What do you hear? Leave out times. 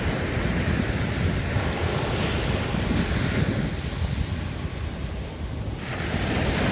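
Sea waves breaking and washing up a sandy beach.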